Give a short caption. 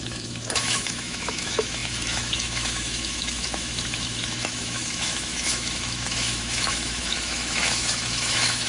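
Pork cooking in its marinade in a pan, with a few sharp knocks of a wooden spatula against the pan.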